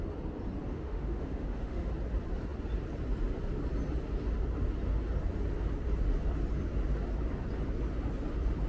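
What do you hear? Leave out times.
Elevated subway train running along a steel viaduct.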